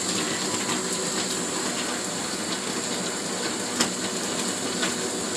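Electric countertop blender running steadily at one speed, blending strawberries and milk into a milkshake.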